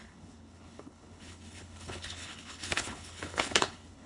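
Paper rustling as magazine pages are handled and turned, faint at first, with a few sharp crinkles of the paper near the end.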